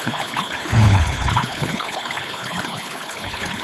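Creek water trickling faintly, with a brief low bump about a second in.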